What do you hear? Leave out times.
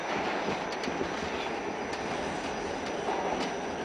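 Pullman Standard R46 subway car running through the tunnel and into a station: a dense steady rumble and rush with scattered sharp clicks of wheels over rail joints, easing gradually quieter as the train slows for the platform.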